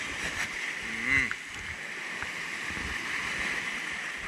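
Choppy sea surging and breaking against a rocky shoreline, a steady wash of surf.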